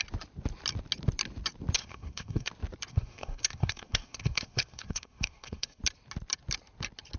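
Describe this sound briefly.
Rapid, irregular clatter of hoofbeats, like a herd of hoofed animals running.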